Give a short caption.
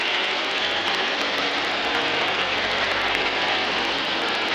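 Steady drone of a light aircraft's piston engine and propeller in cruise, heard from inside the cockpit over a strong, even rush of airflow.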